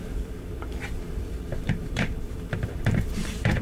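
Hands moving the plastic joints of a McFarlane DC Multiverse Superman action figure: a few sharp plastic clicks and taps, one about halfway through and several close together near the end.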